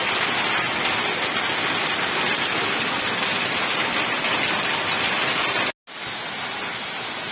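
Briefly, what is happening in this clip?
Steady rain tapping on a roof, an even hiss with no separate drops standing out.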